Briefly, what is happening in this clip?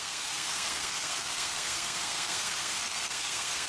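Steady rush of splashing water from a fountain, an even hiss with no breaks.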